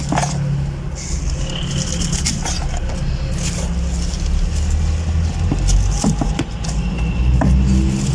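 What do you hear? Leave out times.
Scattered clicks, taps and scrapes of small things being handled, over a steady low rumble.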